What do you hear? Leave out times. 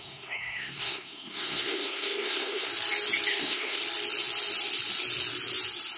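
Small electric motor of a miniature chaff cutter spinning its flywheel and cutter with a steady hum.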